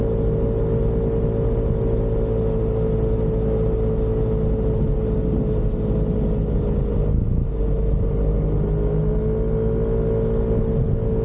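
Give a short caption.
Yamaha Aerox 155 scooter's single-cylinder four-stroke engine running at a steady cruise, with a low rumble underneath.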